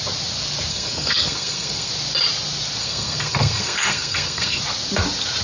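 Ceramic dishes being handled and set down: about six light, separate clinks and knocks spread over a few seconds.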